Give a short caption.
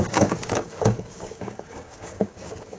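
Plastic Ecotec engine cover being set down and pressed onto its mounting posts by hand.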